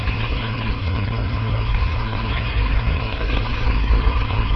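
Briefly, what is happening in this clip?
Box fan running: a steady electric hum over a low rumble, unchanging throughout.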